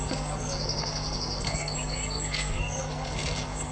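Outdoor rural ambience: songbirds chirping with short high calls, and a rapid trill about a second in, over a low steady hum.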